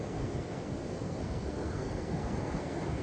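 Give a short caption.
Ocean surf breaking on a sandy beach, a steady rushing noise.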